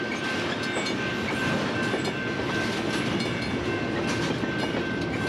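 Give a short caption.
Double-stack intermodal freight cars rolling past: a steady rumble of steel wheels on rail with irregular clicks and clacks, and a thin steady high tone over it.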